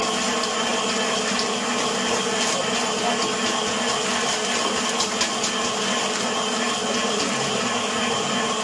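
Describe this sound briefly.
A steady mechanical hum made of several constant tones that do not change, with a few faint ticks over it.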